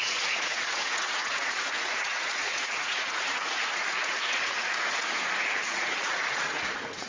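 Audience applauding, starting at once and holding steady for about seven seconds before dying away.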